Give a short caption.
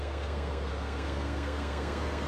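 Valtra T202 tractor's diesel engine running steadily under load while pulling a seven-furrow reversible plough through the ground. A steady deep drone sits under a broad hiss of noise.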